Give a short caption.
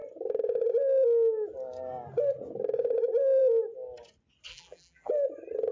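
Barbary dove (puter) giving its rolling 'laughing' coo.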